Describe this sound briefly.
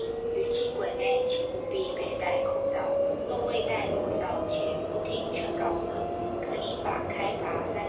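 Light rail tram's traction motors whining.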